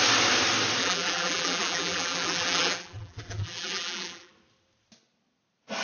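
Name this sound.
vapour combustion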